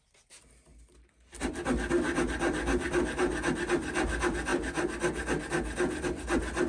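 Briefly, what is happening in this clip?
Folding saw blade of a Victorinox pocketknife cutting through a dry branch held in a vise.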